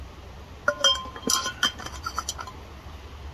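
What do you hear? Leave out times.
Sharp metallic clinks and clicks from an Optimus liquid-fuel bottle and its pump being handled.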